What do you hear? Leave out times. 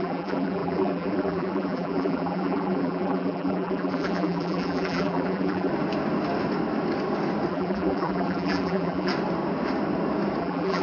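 Cabin noise inside a taxiing Boeing 737: a steady hum from the engines and airframe.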